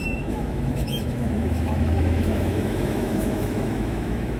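Cars driving past on a street, heard from inside a car: a steady low engine and tyre rumble that swells about one and a half seconds in as one goes by.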